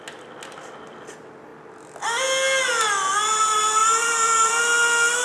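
Electric dump-bed lift motor of a 1/14-scale King Hauler RC dump truck starting up about one and a half seconds in with a steady whine as it tips a bed loaded with gravel. Its pitch sags briefly just after it starts, then holds steady.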